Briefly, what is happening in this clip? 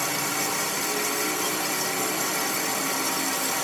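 Metal lathe turning a steel axle shaft, the cutting tool squealing against the spinning steel over the steady run of the machine.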